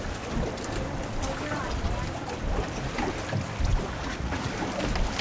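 Wind buffeting the microphone in irregular gusts over a steady outdoor hiss.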